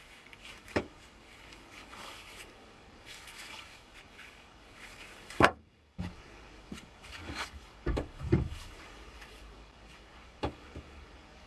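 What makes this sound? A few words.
wood rasp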